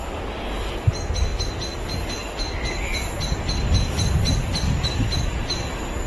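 A small bird repeats a short, high, falling chirp about four times a second for several seconds, starting about a second in, over a faint low rumble.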